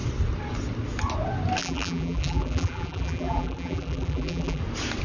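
Paper burger wrapper crinkling as hands press and pull apart a soft sesame-seed bun: scattered sharp crackles and clicks, with a quick cluster of them about five seconds in.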